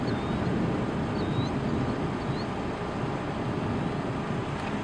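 Steady low rushing background noise with no distinct engine tone, and a few faint short chirps of a bird early on.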